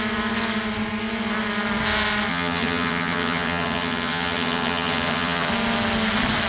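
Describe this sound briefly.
Multirotor drone's motors and propellers buzzing in flight: a steady hum whose pitch wavers and glides up and down as the drone manoeuvres, over a low wind rumble.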